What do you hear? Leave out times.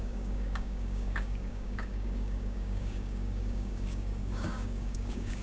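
A steady low motor hum, holding one even pitch throughout, with a few faint clicks and two short rustles.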